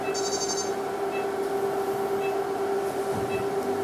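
Endovenous laser unit giving short high beeps about once a second over a steady hum, with a brief higher chirp near the start: the device's signal tones while the laser fires during fibre pull-back.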